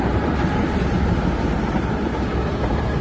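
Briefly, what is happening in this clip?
Bulldozer at work: its diesel engine running hard under load while the steel crawler tracks clatter.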